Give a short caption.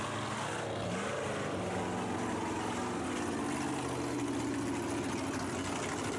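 Engine of a lifted Chevrolet Silverado mud truck running loud and hard, first through deep water.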